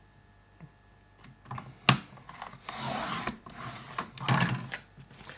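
Sliding paper trimmer cutting a sheet of heavy cardstock. A sharp click about one and a half seconds in is followed by a scraping slide of about three seconds as the blade is run along the rail.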